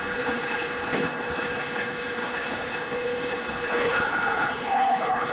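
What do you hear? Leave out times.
Actuonix L16-R miniature linear actuator, a small 150:1 geared motor, whining steadily as it slowly lowers a plastic dump bed.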